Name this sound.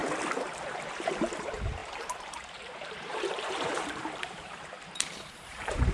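stream water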